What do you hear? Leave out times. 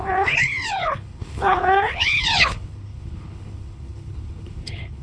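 A tabby cat meowing several times, drawn-out meows that rise and fall in pitch.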